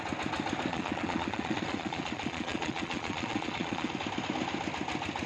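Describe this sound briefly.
Engine of a water-well boring rig running steadily with a fast, even beat.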